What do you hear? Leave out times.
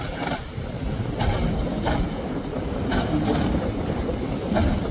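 Outboard-powered speedboats running fast through choppy inlet water: a steady engine drone mixed with the rush of water and wind, broken by irregular sharp slaps.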